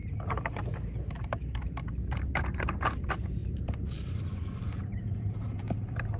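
Hands handling a model tipper truck: irregular scrapes, rubs and clicks of the model's body and wheels against the hands. There is a steady low rumble underneath and a brief hiss about four seconds in.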